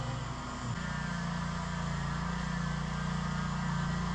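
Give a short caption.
Engine of a Scag V-Ride II stand-on mower running steadily while mowing, its pitch stepping up and down several times.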